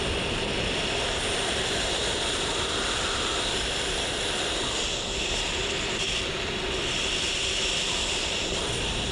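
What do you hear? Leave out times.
Wind rushing over a helmet-camera microphone during a parachute descent under an open canopy.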